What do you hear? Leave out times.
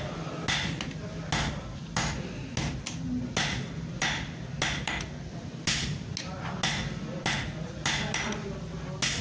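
Hand hammer striking red-hot iron on a steel block anvil.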